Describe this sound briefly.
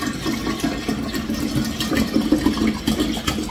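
Kombucha starter liquid poured from an upended bottle into a large glass jar of sweet tea, the stream splashing and filling.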